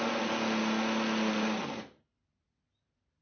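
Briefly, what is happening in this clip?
Ryobi cordless drill with a large bit boring into a ceramic wall tile, its motor running at a steady speed with the bit grinding against the tile.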